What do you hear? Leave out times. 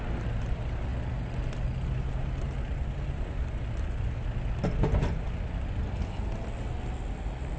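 Steady road traffic noise.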